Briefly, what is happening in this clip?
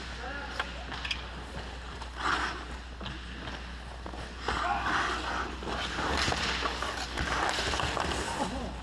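Ice skates scraping and carving on a rink surface, with hockey sticks clacking and pucks striking sticks, pads and boards in sharp knocks scattered through, over a steady low hum.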